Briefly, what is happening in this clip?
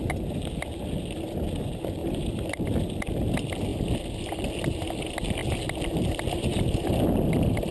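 Mountain bike riding a stony dirt track: tyres rumbling and crunching over gravel and loose stones, with a steady rattle and clatter of knocks as the bike bounces over bumps.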